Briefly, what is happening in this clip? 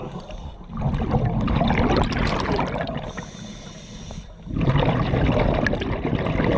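Scuba diver breathing through a regulator underwater.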